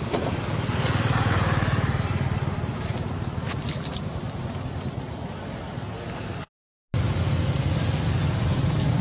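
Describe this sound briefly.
Steady outdoor background noise: a low rumble with a constant high-pitched hiss above it.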